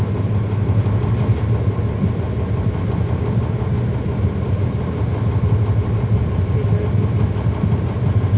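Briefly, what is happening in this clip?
The Cummins ISL9 diesel engine of a 2010 NABI 40-foot suburban transit bus running at a steady, even pitch, heard from inside the bus.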